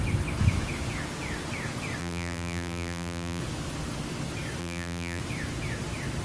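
A songbird singing runs of quick, falling whistled notes: a long run of about a dozen that slows as it goes, a pause, then a shorter run of about half a dozen. Under it a steady low background rumble, with a few soft rustles of plants being handled near the start.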